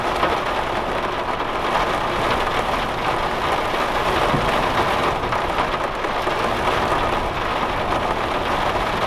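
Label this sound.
rain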